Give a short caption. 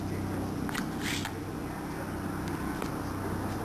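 A steady low hum runs throughout.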